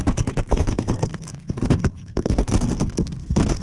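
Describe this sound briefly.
Ducks' bills pecking and dabbling at feed pellets in a plastic bowl right at the microphone, knocking against the bowl and camera: loud, rapid clattering in bursts with short pauses between.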